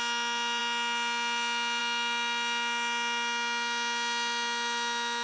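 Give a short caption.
Sentry 10V outdoor warning siren sounding its steady alert signal, holding one loud, unwavering pitch.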